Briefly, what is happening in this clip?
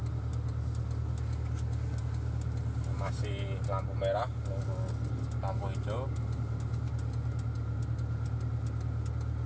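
Suzuki Escudo's engine, running on a 7Fire aftermarket CDI in stroker mode, heard from inside the cabin as a steady low drone.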